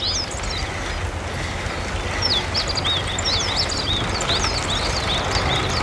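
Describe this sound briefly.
Small birds chirping: many quick, high chirps in clusters over a steady low rumble of outdoor background noise.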